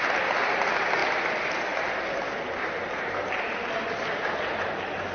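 Audience applauding after a point in a table tennis match, loudest at the start and slowly dying down.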